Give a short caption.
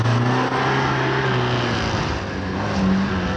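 Car engines revving hard and tyres squealing as cars are driven fast round a tight cone slalom on tarmac.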